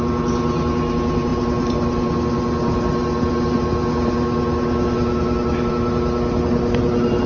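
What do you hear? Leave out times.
Small electric motor of a feather-spinning cat toy running with a steady hum.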